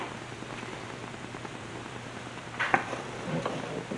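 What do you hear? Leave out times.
Cardboard product box being handled and set down on a wooden workbench: a few light knocks and scrapes, a quieter stretch.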